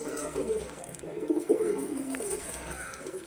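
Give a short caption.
Domestic pigeons cooing.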